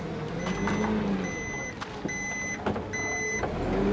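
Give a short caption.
Forklift reversing.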